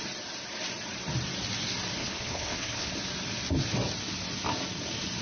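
Chopped green peppers, onions and mushrooms sizzling in butter on a hot griddle, a steady hiss as they are tossed with a metal spatula, with a couple of short spatula knocks about two-thirds of the way through.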